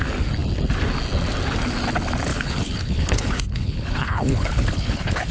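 Mountain bike riding fast down a dirt trail: tyres rumbling over the rough ground with short rattles and knocks from the bike, and wind buffeting the camera microphone.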